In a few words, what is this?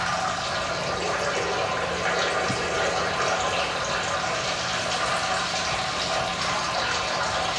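urination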